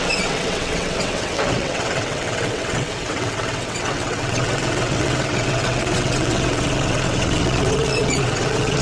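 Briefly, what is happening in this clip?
A John Deere tractor's diesel engine running as the tractor drives along.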